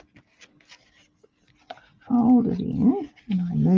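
Soft clicks and rustles of cardstock being pressed down and folded by hand, then, about two seconds in, a loud vocal sound with a rising and falling pitch, followed by a second one shortly before the end.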